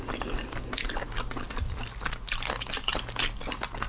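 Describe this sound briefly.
Boiled mantis shrimp shells cracking and crackling as they are peeled apart by hand, mixed with chewing, close to the microphone. There are many sharp crackles throughout.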